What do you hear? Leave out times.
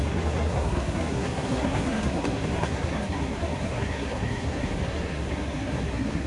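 Freight train's cars rolling past close by.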